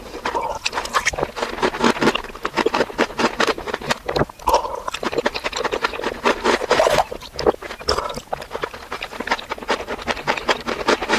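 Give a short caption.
Close-miked ASMR mouth sounds played backwards.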